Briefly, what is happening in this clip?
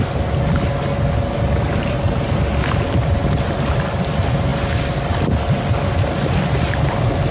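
A boat engine idling with a steady low rumble and hum, under wind on the microphone and sea water sloshing.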